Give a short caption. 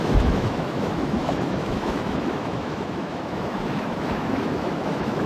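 Whitewater rapids rushing steadily around a kayak, heard close up.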